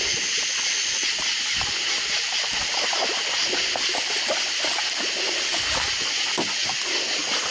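River water sloshing and trickling as a steady hiss, with scattered light knocks.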